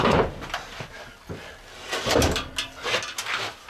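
A heavy battery being slid and pushed into a metal battery rack: a few knocks and scrapes, the loudest about two and a half seconds in.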